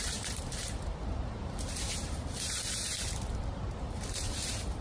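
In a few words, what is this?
footsteps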